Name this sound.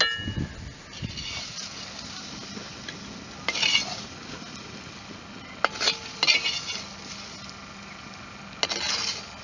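ladle in wok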